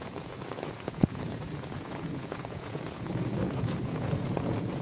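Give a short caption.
Light rain falling on pavement and surfaces: a steady hiss with many small scattered drop ticks.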